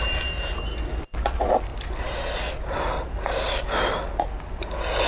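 Close-miked eating sounds: breathy slurps and mouth noises in several swells, with a few faint clicks over a low steady hum, broken twice by a moment of silence.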